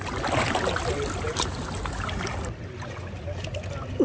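Sea water sloshing and splashing around a person's legs as he lowers himself into the sea. Near the end he lets out a short exclamation.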